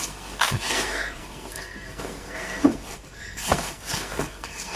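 Fabric rustling and a few soft knocks as a Hauck Shopper SLX carry cot's padded cover and frame are unfolded by hand, with the sharpest knock about three seconds in.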